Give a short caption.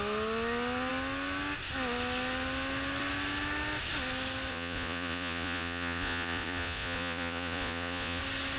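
A vehicle engine accelerating hard through the gears.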